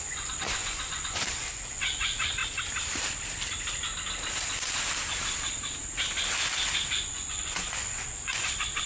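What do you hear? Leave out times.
Footsteps pushing through dense ferns and undergrowth, with leaves rustling and twigs snapping in irregular sharp cracks, over a steady high-pitched drone of insects.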